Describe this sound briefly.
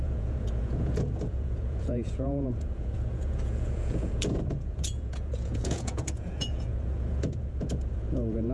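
A vehicle engine idling steadily under glass bottles and metal cans clinking and rattling as they are handled and sorted, with a few brief murmurs of a voice.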